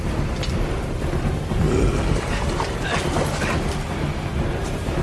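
A film action soundtrack of a giant's attack: a dense, steady low rumble with layered effects and a few faint cries near the middle.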